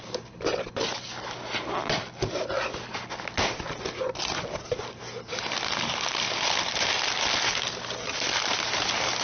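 A taped cardboard shipping box being worked open by hand, with sharp snaps and scrapes. About halfway through, crumpled packing paper starts rustling and crinkling steadily as hands dig through it, easing off near the end.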